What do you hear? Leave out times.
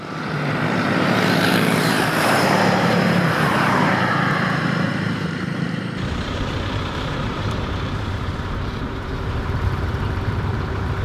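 Road traffic with vehicles driving past, starting after a moment of silence.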